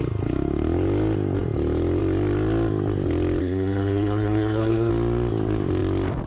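A 125 cc pit bike's engine revving hard under throttle as it is ridden. Its pitch climbs, dips briefly twice, then drops off near the end as the throttle closes.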